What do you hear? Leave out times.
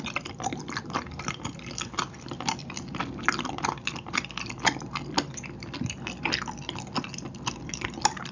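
Close-miked chewing of tteokbokki, chewy rice cakes in spicy red sauce.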